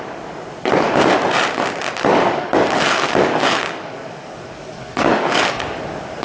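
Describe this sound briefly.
Fireworks display.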